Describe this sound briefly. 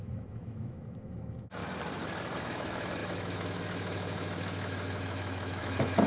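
Steady low rumble of a car's interior while driving.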